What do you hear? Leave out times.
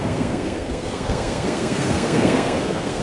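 Sea waves breaking and washing up a sandy beach.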